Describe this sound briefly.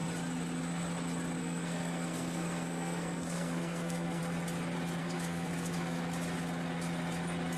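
Fishing boat's engine running steadily.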